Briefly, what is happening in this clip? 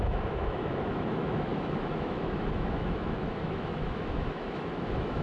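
Surf breaking and washing on a sandy beach in a steady rush, with wind rumbling on the microphone.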